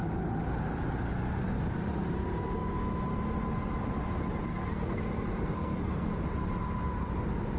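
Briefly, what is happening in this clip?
Indoor racing go-kart's motor running hard on board, its pitch rising and falling with speed through the laps.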